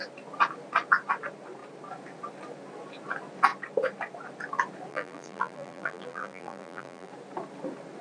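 Close-up eating sounds of a man chewing a mouthful of chicken curry and rice eaten by hand: irregular wet smacks and clicks of the lips and mouth, thickest in two clusters, about a second in and again around four seconds in.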